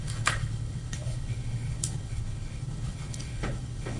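Meeting-room background through the sound system: a steady low hum, a few sharp clicks, and a faint high thin tone that comes and goes in the second half.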